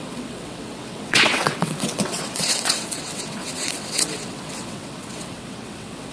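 A thrown steel pétanque boule lands with a single sharp crack about a second in, then boules clatter and scrape over the gravel for a few seconds before settling.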